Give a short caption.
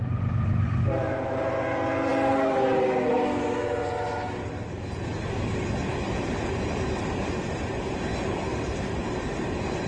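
Diesel locomotive's multi-tone air horn sounding two long blasts.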